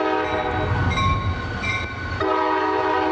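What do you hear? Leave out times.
CSX diesel locomotive's multi-note air horn sounding the grade-crossing signal, long, long, short, long, over the rising rumble of its engine as it approaches.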